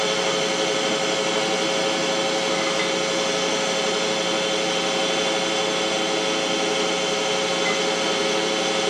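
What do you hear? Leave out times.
Metal lathe running with a steady motor and gearing hum.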